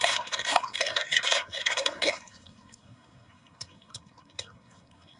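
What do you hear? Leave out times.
Shallow floodwater splashing and sloshing as a rake is worked through it at a clogged storm-drain grate to clear debris. It comes in two bouts.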